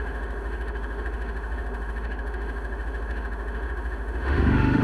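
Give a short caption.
ATV engine running under way with rising and falling pitch.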